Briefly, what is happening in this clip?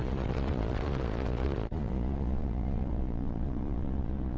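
Engine and road noise inside the cab of a moving pickup truck.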